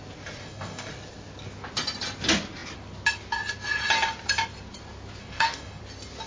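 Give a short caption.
Kitchen clatter: plates, a pan and cutlery clinking and knocking in scattered strokes, some leaving a short ringing tone.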